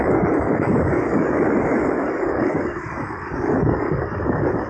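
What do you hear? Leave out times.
Strong wind buffeting the microphone, a loud rumbling noise that swells and eases in gusts.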